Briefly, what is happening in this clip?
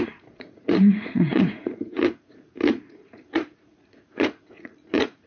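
Close-miked biting and chewing of a block of chalk.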